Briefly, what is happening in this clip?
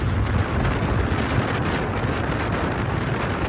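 Steady wind rush and tyre rumble from a vehicle driving along a paved road.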